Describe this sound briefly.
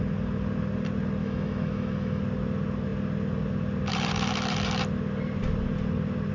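A tiny 8×16 mm coreless DC motor in a fishing-lure prototype runs steadily, spinning plastic wing blades that beat the water in a basin, with a continuous buzz.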